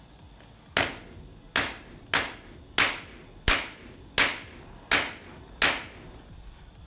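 A club hammer strikes heated aluminium pieces laid on a metal cylinder: eight sharp metal-on-metal blows, a little under a second apart, each with a brief ring. This is an attempt to hammer-weld softened aluminium.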